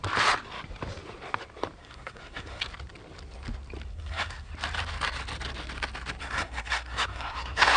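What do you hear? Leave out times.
Fillet knife scraping and tearing as it separates a bass fillet from its skin against a cardboard mat, with crinkling of the cardboard underneath. Irregular scrapes and small clicks throughout.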